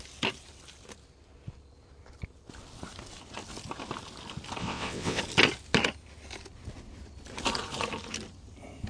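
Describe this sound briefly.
Mini pine bark nuggets tipped from a bucket onto a blueberry bed and spread by hand: a loose crackling and rustling of bark chips.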